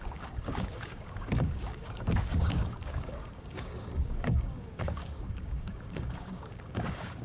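Small waves lapping and slapping against a sit-on-top kayak hull, with wind rumbling on the microphone. Several sharp knocks come at irregular moments, the loudest about one and a half and two and a half seconds in.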